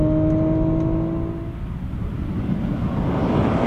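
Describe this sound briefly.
Nissan GT-R twin-turbo V6 and Porsche 911 Turbo S twin-turbo flat-six accelerating flat out from a standing start. Engine pitch climbs and drops back at each upshift, the climbs growing longer through the higher gears.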